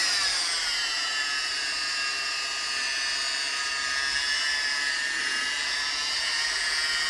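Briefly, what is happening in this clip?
Corded electric rotary polisher spinning a buffing pad on a car's painted door panel, its motor whine wavering in pitch.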